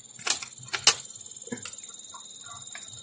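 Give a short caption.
Irregular clicks and light knocks of an opened LCD monitor's parts being handled: its metal board shield, circuit boards and panel ribbon cable.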